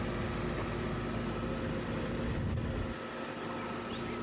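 Outdoor ambience of a steady mechanical hum over a low rumble that eases about two and a half seconds in, with a thump just before. A few faint bird chirps come near the end.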